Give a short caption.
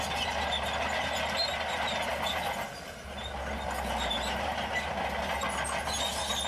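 Shantui DH17C2 crawler bulldozer's diesel engine running under load, with its steel tracks clanking and squeaking as it pushes and drives over broken stone.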